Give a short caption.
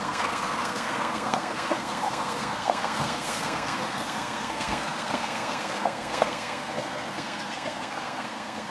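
Vehicle driving over a rough gravel track, heard from inside the cabin: the engine runs under load while the tyres crunch over loose stones, with many small knocks and rattles.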